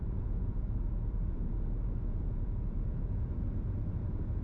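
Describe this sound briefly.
Car driving steadily on the open road: an even, low rumble of tyre and engine noise with no change in pace.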